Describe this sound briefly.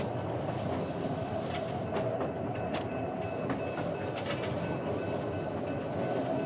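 Rail vehicle rolling along track.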